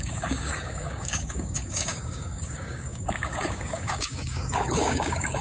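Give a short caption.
Water sloshing and splashing as a hooked redfish is fought and landed at the water's edge.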